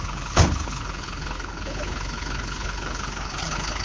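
A Humvee-style truck's engine running steadily with a low hum as the truck pulls away. About half a second in there is a single sharp thump, the loudest sound.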